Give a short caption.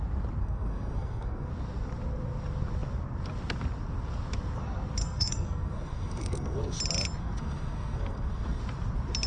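Steady low wind rumble on the microphone while a spinning reel is cranked, retrieving a lure.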